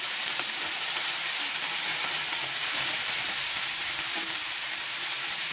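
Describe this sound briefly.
Shredded cabbage and sliced chilies stir-frying in a hot wok: a steady sizzling hiss, with the wooden spatula stirring and tossing the vegetables.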